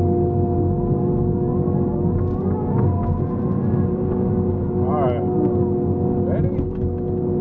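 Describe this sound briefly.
Feller buncher's diesel engine and hydraulics running steadily under load, with its disc-saw felling head working at a tree.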